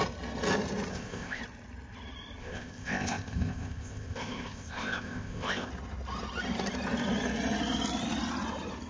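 Two ARRMA 6S brushless RC trucks, a Big Rock 6S and a Sledge 6S, driving on gravel: the electric motors whine up and down with the throttle and the tyres kick and scrape over loose gravel, with several short louder bursts.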